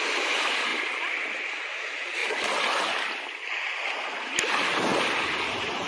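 Small waves washing onto a sandy beach: a steady hiss that swells and fades, with a single sharp click about four and a half seconds in.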